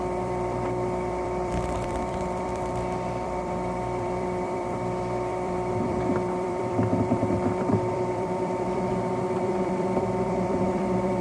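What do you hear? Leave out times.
Steady electrical hum made of several fixed tones.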